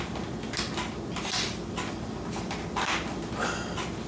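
A few faint, scattered clicks and taps of small hard parts being handled while a toy is being fixed by hand, the sharpest about three seconds in.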